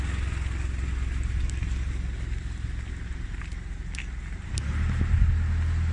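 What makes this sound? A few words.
vehicle engine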